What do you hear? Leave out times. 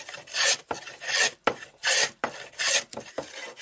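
Hand plane shaving a wooden blank on a workbench, in quick repeated push strokes that scrape steadily one after another.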